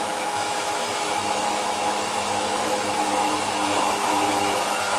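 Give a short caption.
Hand-held immersion blender running in a tall beaker, whipping egg, sunflower oil, lemon and vinegar into mayonnaise.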